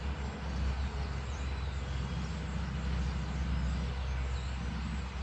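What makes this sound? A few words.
rumble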